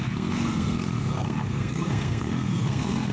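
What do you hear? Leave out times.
Dirt-bike engines running and revving up and down as off-road motorcycles ride through, with many spectators talking and calling out over them.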